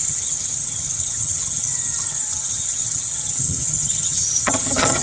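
Steady high-pitched chorus of insects, with a faint bird whistle in the middle. From about three and a half seconds in come low rumbles and a few sharp clicks and knocks.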